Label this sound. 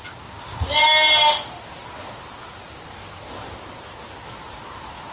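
cat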